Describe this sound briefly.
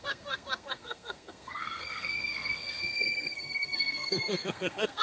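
Water-slide riders screaming.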